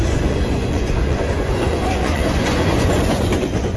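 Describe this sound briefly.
Freight train cars rolling past at close range: a steady, loud rumble of steel wheels on rail, with repeated clickety-clack as the trucks cross rail joints.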